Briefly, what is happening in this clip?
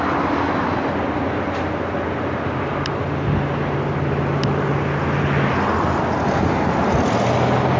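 Four-engine turboprop military transports of the C-130 Hercules type flying past in a pair: a steady propeller drone with a low hum. The sound swells and fades several times as the aircraft pass.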